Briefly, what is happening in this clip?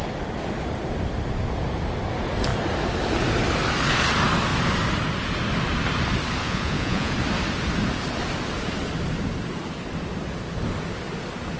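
Wind buffeting the microphone over sea waves washing against the rocks.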